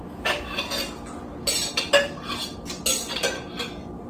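A table knife scraping and clinking against the inside of a jelly jar, several short strokes as jelly is scooped out to spread on a cake.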